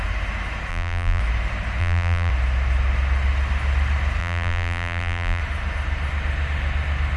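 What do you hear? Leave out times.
Taiwan Railway diesel-electric locomotive running as the train moves slowly through the yard.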